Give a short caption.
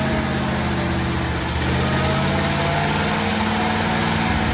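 Ford L-600 dump truck's engine running steadily while the dump bed is raised on its hoist.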